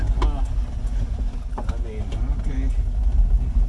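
Classic Fiat 500 driving, heard from inside its small cabin: the rear air-cooled two-cylinder engine and road noise make a steady low drone.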